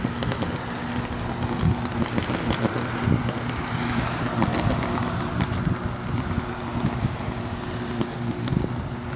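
Wind buffeting the microphone over a steady low hum, with scattered crackles.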